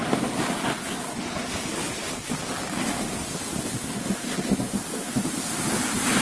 Snowboard Slide Loop Mono 04
Snowboard - Loop.
Other Snowboard loops:
Gear: Tascam DR-05.
field-recording, glide, gliding, ice, loop, slide, sliding, snow, snowboard, winter, winter-sport